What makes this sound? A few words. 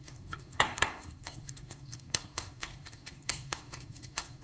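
spoon and bowl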